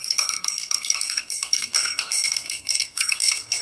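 A stirrer clinking rapidly and unevenly against the inside of a small beaker while copper sulfate crystals are stirred into water to dissolve them.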